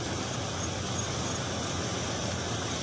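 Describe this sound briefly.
Heavy truck engine running under way, heard from inside the cab, with a steady low hum and a high whine that comes and goes.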